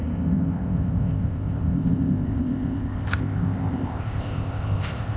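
A steady low outdoor rumble, with one sharp snip of Corona hand pruners cutting through a small apple branch a little past halfway.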